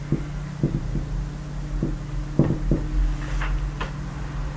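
Marker pen writing on a whiteboard: a string of short, irregular taps and squeaks as the strokes are made, over a steady low electrical hum.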